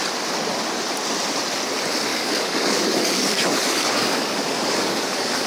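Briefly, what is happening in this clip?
Sea surf washing and breaking against rocks just below.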